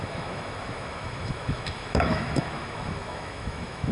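A thrown blade strikes the target with one sharp thunk about two seconds in, followed by a fainter knock.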